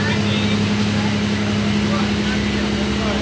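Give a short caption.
A boat's engine running at a steady speed, a constant low drone that does not change, under a steady rushing noise.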